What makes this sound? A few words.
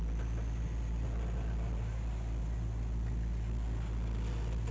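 diesel engine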